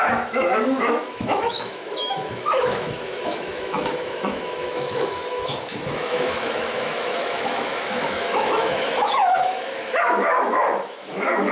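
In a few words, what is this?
dog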